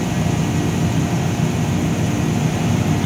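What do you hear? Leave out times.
Diesel switcher locomotives' engines running as they approach slowly with a string of freight cars, a steady low drone.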